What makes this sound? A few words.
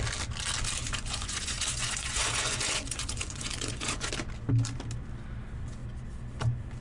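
card pack wrapper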